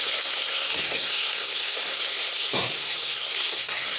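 Salt-and-turmeric-coated potato pieces sizzling steadily in hot oil in a kadai, with fine crackling.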